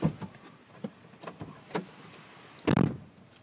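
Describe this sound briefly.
Rain drumming on a car's roof and windshield, heard from inside the car: a light hiss with irregular taps of heavy drops.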